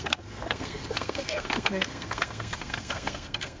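Paper crinkling and rustling in quick, irregular bursts as a wrapped gift is torn open, over the steady low hum of a car interior.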